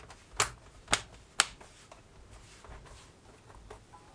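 Four sharp clicks, about half a second apart, in the first two seconds, then quieter small knocks and rustling as hands handle an LCD monitor and its cables on a workbench.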